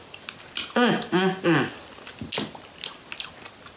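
A person eating barbecue, with wet chewing and small sharp mouth clicks. About a second in comes a brief three-part murmured vocal sound, and near the end a bite into the meat.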